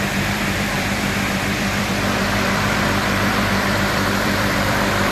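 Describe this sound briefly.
Large caged circulation fans in a poultry shed running.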